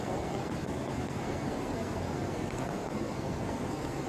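Swollen mountain river in flood after heavy rain: a steady, loud rushing of muddy water churning through rapids, with a few faint scattered ticks.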